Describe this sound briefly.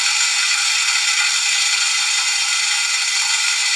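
Gas burner under a grill rack hissing steadily.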